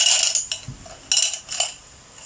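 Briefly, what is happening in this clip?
Wooden colored pencils clattering and clinking against each other and a glazed ceramic pot as a hand rummages through them.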